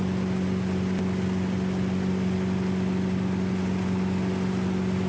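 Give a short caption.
Wake boat's inboard engine running at a steady towing speed, a constant drone that holds one pitch throughout, over the rushing water of the churning wake.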